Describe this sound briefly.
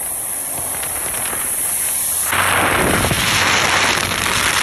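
Sea-Doo Spark personal watercraft running at speed.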